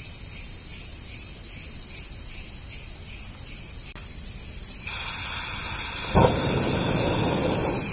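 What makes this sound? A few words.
crickets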